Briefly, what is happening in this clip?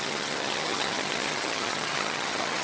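Ocean surf on a beach: a steady wash of breaking waves that swells a little now and then.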